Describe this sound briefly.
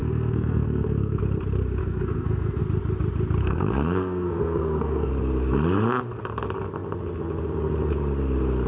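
A turbocharged 2.0-litre Z20LET four-cylinder engine in a tuned Vauxhall Astra van starts up.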